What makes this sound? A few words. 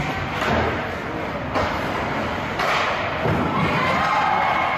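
thuds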